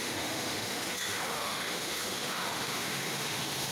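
Hot oil sizzling steadily in a wok on the stove, with a low steady hum underneath and a couple of faint clicks.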